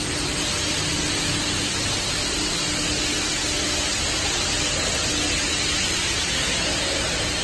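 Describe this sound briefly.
Steady hiss with a faint low hum that comes and goes: background noise of a large room.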